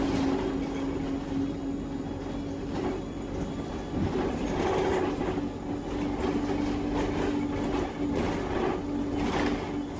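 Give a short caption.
ADL Enviro 200 bus heard from inside the saloon: the engine and Voith automatic gearbox whine rising in pitch as the bus accelerates.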